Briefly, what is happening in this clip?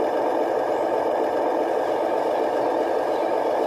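Radio-controlled dump trucks running, a steady unchanging mechanical sound.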